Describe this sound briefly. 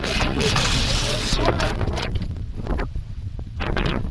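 Wind buffeting the camera's microphone with a steady low rumble, broken by rubbing and knocking as the camera is handled and turned around. Faint voices are mixed in.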